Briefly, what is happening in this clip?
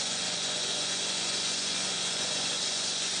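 Walk-behind floor saw cutting wet concrete: the blade grinding steadily in the cut over the steady running of the saw's single-cylinder engine.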